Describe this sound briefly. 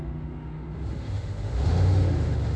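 GM Vortec 8100 8.1-litre V8 running. First it runs on an engine stand.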